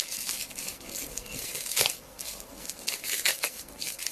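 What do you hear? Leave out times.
Plastic packaging bag crinkling and rustling as it is handled and pulled off a box, with a few sharp clicks.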